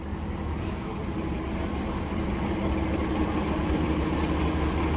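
Transit bus engine running as the bus pulls up close, a steady low hum that grows gradually louder.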